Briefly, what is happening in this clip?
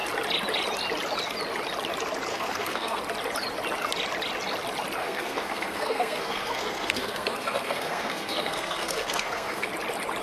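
Waterfall crashing onto rocks and into a pool, a steady, even rush of splashing water.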